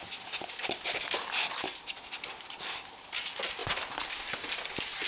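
Weimaraner puppy's claws clicking and tapping on a hardwood floor as it moves about, with a sharper knock about three and a half seconds in.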